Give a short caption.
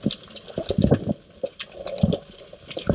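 Underwater sound over a coral reef: irregular gurgles and bubbling with scattered sharp clicks and crackles.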